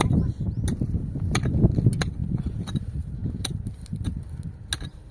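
Sharp knocks or clicks at irregular intervals, roughly one a second, over a low noise that fades after the first two or three seconds.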